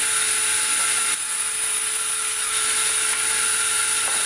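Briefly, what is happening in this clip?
Large band sawmill running with a steady high whine, its blade ripping lengthwise through a log with a dense hiss.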